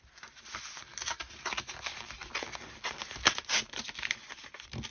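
Cardboard packaging being handled and a strip of masking tape peeled off it: irregular crinkling and rustling with scattered sharp clicks, the sharpest about three and a half seconds in.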